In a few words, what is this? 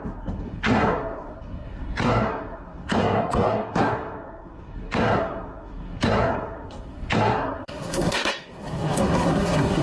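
gunshot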